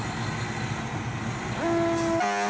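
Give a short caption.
Passing street traffic for most of the time.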